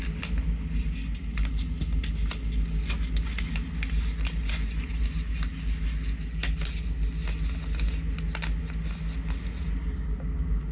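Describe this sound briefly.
A sheet of paper being folded and creased by hand, rustling with scattered crisp crackles, over a steady low hum.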